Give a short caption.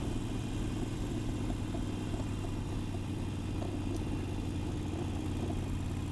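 Harley-Davidson Iron 883's air-cooled V-twin engine running through a Vance & Hines Big Radius exhaust while the bike cruises at steady speed. Its note holds steady.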